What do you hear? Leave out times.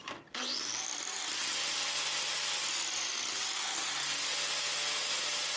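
Electric mitre saw running and cutting thin strips off a wooden block.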